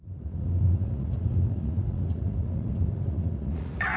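Low, steady rumble of a car's interior ambience, fading in quickly at the start.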